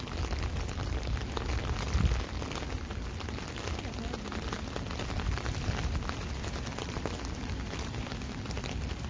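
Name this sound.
rain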